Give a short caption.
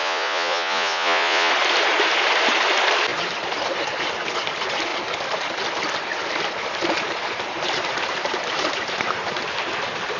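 Shallow stream rushing and splashing over stones.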